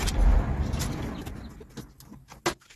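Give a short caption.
Hand work on a car's steel chassis rail: a run of sharp metal clicks and clinks as a small steel bracket is handled and riveted on with a hand rivet gun.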